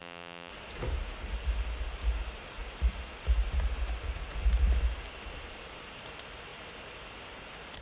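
Typing on a computer keyboard for a few seconds, short dull taps in quick succession, followed near the end by a single sharp click.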